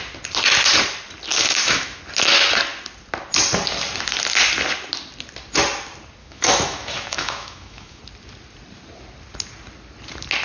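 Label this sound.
slime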